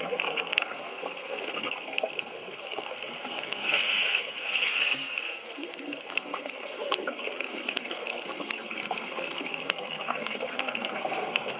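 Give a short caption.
Muffled underwater noise heard through a camera housing: a scuba diver's exhaled bubbles gurgling and crackling continuously.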